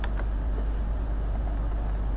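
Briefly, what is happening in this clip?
Computer mouse clicks and scroll-wheel ticks, with an occasional keyboard key press, scattered over a steady low hum and hiss of background noise.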